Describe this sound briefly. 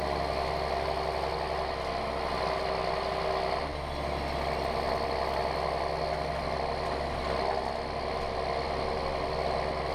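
John Deere 6620 tractor's six-cylinder diesel engine running steadily under load while pulling a plough, heard from inside the cab.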